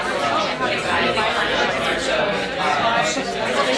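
Several people talking at once in overlapping conversations, a steady chatter with no single voice standing out.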